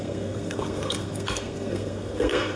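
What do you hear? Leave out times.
Hard ice coated in matcha powder being bitten and chewed, giving sharp crackling crunches in irregular runs.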